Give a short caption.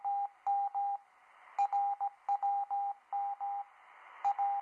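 Morse code station identification "RWM" from the Russian time-signal station on 9996 kHz shortwave, heard through a Degen DE1103 receiver.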